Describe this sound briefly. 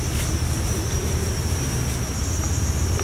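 Insects chirring in a steady high drone over a low steady rumble.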